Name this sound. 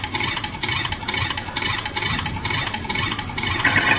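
rattle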